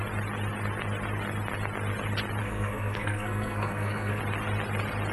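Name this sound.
hum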